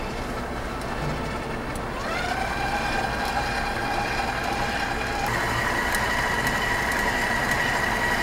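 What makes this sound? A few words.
stand mixer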